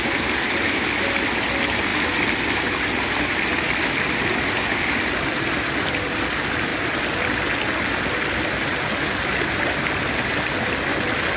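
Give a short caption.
Water of an ornamental park fountain splashing steadily: jets and streams pouring from the tiers and falling into the basin.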